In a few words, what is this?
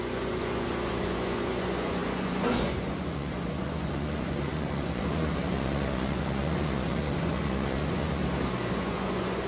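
snowblower engine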